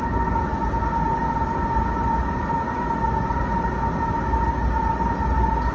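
Aquarium pump running: a steady, unchanging high whine over a low hum.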